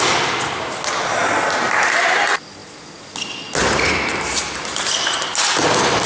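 Table tennis rally: the ball clicking off bats and the table over the background noise of a sports hall. The sound drops away for about a second in the middle, and near the end comes a loud burst of shouting as a point is won.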